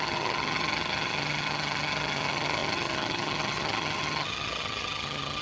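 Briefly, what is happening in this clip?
Corded electric jigsaw running continuously while cutting through a plywood subfloor, its blade chattering through the wood. The pitch and level shift abruptly a few times.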